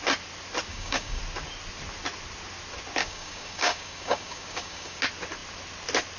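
Irregular sharp clicks and taps of a plastic item being handled, about ten in all, the loudest about three and a half seconds in.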